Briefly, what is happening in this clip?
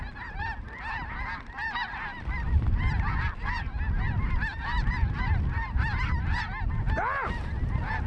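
A large flock of snow geese calling overhead: a dense chorus of many overlapping high honks.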